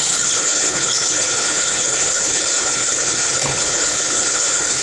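Industrial sewing machine: a short burst of stitching at the start, then the motor's steady whir, with one sharp click about three and a half seconds in.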